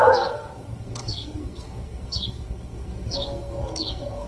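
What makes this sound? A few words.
bird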